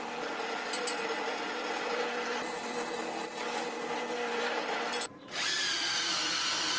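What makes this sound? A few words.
power drill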